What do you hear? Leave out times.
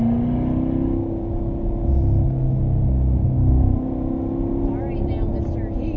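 C7 Corvette Stingray's 6.2-litre V8, heard from inside the cabin, revving up under acceleration and dropping back several times as the car is driven through a run of curves.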